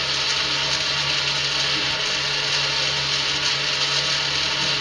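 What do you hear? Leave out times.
K'nex toy motor running, its small gear driving the plastic gear chain around the rim of a K'nex Ferris wheel: a steady whir with a low hum underneath.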